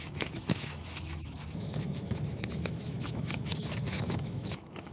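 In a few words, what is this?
coffee grinder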